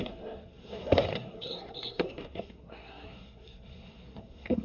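Wiping and handling noises while cleaning kitchen cabinet fronts and counter: rubbing and rustling with a few sharp knocks, the loudest about a second in, and a brief squeak around two seconds in.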